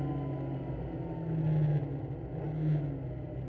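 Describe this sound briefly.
BMW race car's engine heard from inside the cockpit, running hard. Its pitch sinks as the car slows for a corner.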